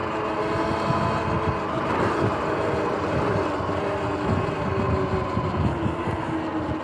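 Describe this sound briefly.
Sur-Ron X electric dirt bike riding: the motor and drivetrain whine, several tones that rise and fall together with speed, over wind rushing on the microphone.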